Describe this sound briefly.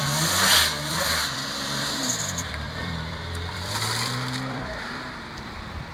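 Volvo 960 T6 engine revving up and down.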